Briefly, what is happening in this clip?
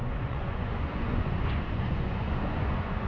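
Steady beach ambience of wind rumbling on the microphone and surf washing, even in level.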